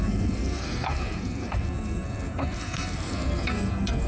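A steady, high-pitched 10,000 Hz sine tone from a loudspeaker driven by a signal generator. Several faint clicks come from the oscilloscope's rotary knobs as they are turned.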